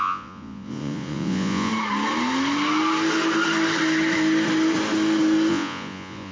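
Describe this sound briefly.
BMW E30 doing a burnout and drifting, its rear tyres squealing in three long spells while the engine is revved and held high.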